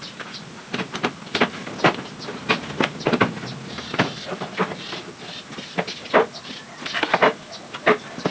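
Scattered clicks and knocks of a plastic car headlight housing being worked loose and pulled out of its mounting, with two louder knocks late on.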